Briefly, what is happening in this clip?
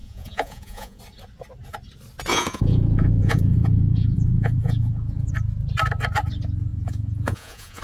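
Small metal parts clinking, scraping and knocking as they are handled, in scattered clicks.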